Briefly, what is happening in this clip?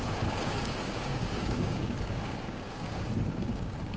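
Heavy rain pouring down in strong gusty wind.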